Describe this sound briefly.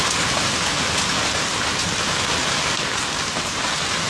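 Heavy rain and hail pelting down in a storm: a dense, steady hiss with occasional sharp ticks of hailstones, swelling in strength a few times.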